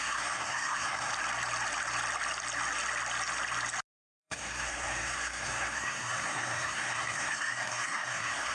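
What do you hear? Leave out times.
Loud, steady rush of a flooded river's brown water pouring over a low concrete weir.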